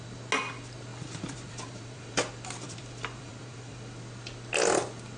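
Plastic squeeze bottle of barbecue sauce sputtering as sauce is squeezed out, a short spurt of air and sauce a little after four and a half seconds in. Before it come a sharp click about half a second in and a few light taps.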